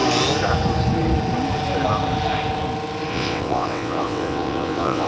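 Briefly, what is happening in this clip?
Large multi-engine RC scale model aircraft flying past, its engines giving a steady drone.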